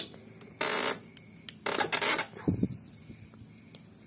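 Close handling noise from hands working a removed scooter idle air control valve (IACV): two short rustling bursts, about a second in and about two seconds in, with small ticks between.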